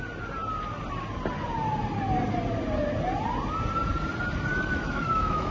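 Emergency vehicle siren in a slow wail: its pitch falls over about three seconds, rises again quickly, then begins to fall near the end, over a steady background of noise.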